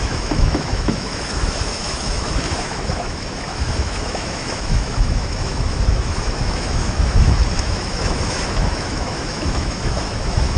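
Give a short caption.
Wind rumbling on the microphone in gusts, over the steady rush and splash of water past the hulls of a small sailing catamaran under way.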